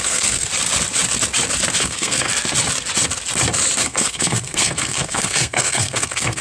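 Clear plastic wrapping crinkling and crackling as gloved hands handle wrapped parts in a cardboard box: a quick, irregular run of small crackles.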